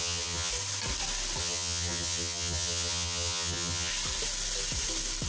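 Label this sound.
frying onions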